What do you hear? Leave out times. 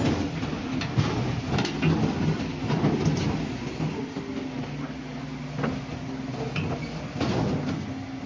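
Diesel engines of large crawler excavators running, with repeated metallic clanks and rattles of steel.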